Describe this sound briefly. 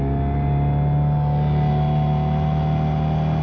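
Mercury outboard motor running under way at speed.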